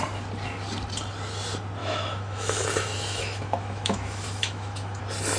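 Eating sounds from a cup of instant ramen: noodles slurped and chopsticks clicking against the cup, in a few short bursts with quiet between them, the loudest just before the end.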